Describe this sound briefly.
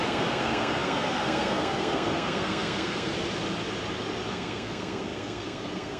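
Boeing 777-300ER's GE90-115B turbofan engines running at taxi idle with a steady whine as the airliner rolls slowly past.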